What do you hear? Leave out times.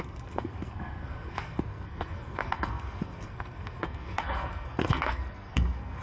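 Hatchet chopping and splitting wooden boards into kindling.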